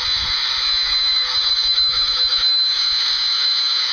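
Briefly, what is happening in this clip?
Electric horse body clippers running steadily as they shear a pony's coat: a constant high whine over a buzzing hiss.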